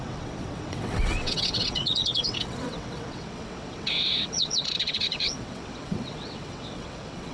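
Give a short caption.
Dartford warbler singing.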